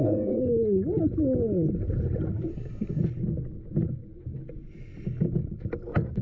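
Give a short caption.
Scuba diving underwater: a diver's regulator breathing, with a steady low rumble of exhaled bubbles.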